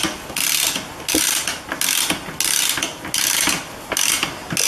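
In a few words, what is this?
ratchet wrench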